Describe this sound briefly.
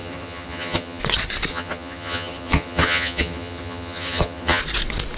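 A stack of trading cards being shuffled through by hand: irregular crisp snaps and slides of card stock, with crinkles of torn foil pack wrappers.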